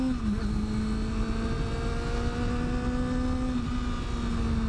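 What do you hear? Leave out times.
Kawasaki ZX-6R inline-four sportbike engine pulling away hard.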